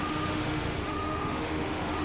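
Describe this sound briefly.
Heavy diesel construction machine running steadily.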